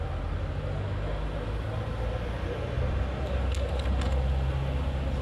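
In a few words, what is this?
car engine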